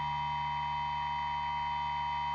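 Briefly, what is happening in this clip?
Electric motors and propellers of the RC aircraft carrying the camera, a steady high whine with a low hum that swells slightly now and then as the throttle changes.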